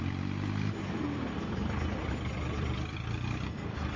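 Swaraj 855 tractor's diesel engine running steadily at idle.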